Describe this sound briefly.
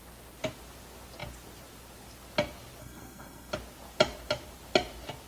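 A silicone spatula tapping and knocking against a glass measuring cup while scraping barbecue sauce out.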